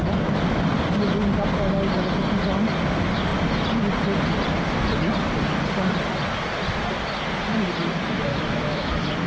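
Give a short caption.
Indistinct voices talking over steady outdoor background noise, with a brief dropout in the sound just after it begins.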